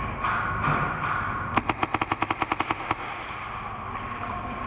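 Airsoft rifle with a Polarstar Jack high-pressure-air engine firing a rapid full-auto burst of about a second and a half, around 13 shots a second. Three softer single pops come before it.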